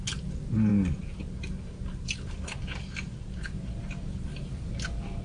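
A person chewing breaded chicken katsu, with faint crunches and mouth clicks scattered through, over a steady low hum. About a second in there is one short falling 'mm' hum from the eater.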